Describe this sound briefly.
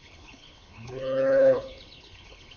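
Cows mooing.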